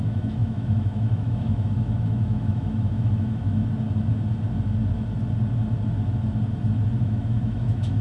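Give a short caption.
Steady low cabin rumble of an Airbus A350 in flight, its Rolls-Royce Trent XWB engines and the airflow heard from inside the cabin at a window seat by the wing.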